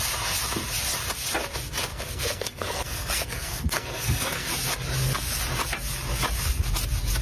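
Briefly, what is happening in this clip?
Stiff-bristled plastic brush scrubbing a white tub coated in gritty cleaning paste, in quick repeated back-and-forth strokes.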